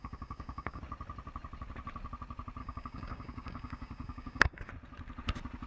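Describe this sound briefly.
ATV engine running at a steady, even speed while riding, with repeated bursts of knocks and rattles over the ride.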